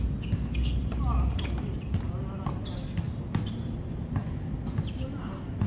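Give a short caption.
Basketball being dribbled and passed on a hard court during a pickup game: irregular sharp thuds of the ball, mixed with brief shouts and calls between players.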